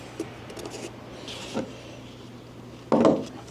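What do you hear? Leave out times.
Scattered knocks, taps and rubbing of objects being handled.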